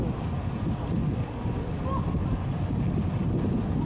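Wind buffeting the camera microphone: a gusting low rumble that rises and falls throughout. A brief faint chirp comes about two seconds in.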